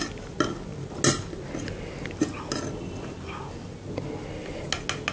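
Metal serving spoon clinking and tapping against the dishes as syrup-soaked gulab jamun donuts are lifted out, a few sharp clinks with the loudest about half a second in and a quick run of three near the end.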